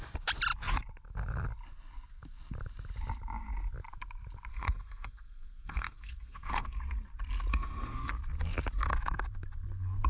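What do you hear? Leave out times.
Muffled underwater noise through a camera housing.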